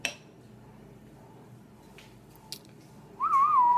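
A man whistling a single note near the end: it wavers briefly, then holds at a steady pitch. Before it come a sharp click shortly after the start and a fainter click later.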